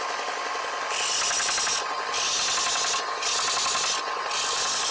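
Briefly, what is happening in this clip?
A quick run of about eight metallic clicks.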